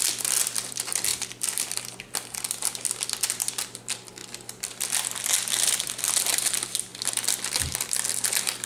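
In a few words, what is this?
plastic packaging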